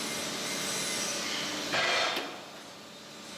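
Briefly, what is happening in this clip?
Steady workshop machinery noise with a low hum.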